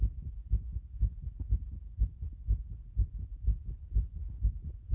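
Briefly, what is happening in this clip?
A fast heartbeat: low thumps in quick, even succession.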